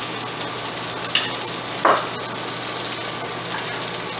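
Egg paratha sizzling in butter on an iron tawa, a steady frying hiss. A single sharp tap stands out about two seconds in.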